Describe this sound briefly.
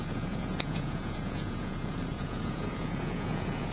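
Lada Kalina cabin heater blower fan running steadily: an even rush of air with a faint thin whine, over a low hum.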